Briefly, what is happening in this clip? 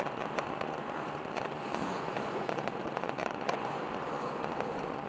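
Motorcycle being ridden on a flat tyre.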